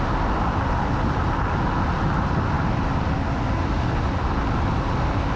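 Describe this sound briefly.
Wind rushing over the handlebar-mounted microphone, mixed with tyre and road noise, as a Kaabo Wolf King GT electric scooter is ridden at high speed. The rush holds steady.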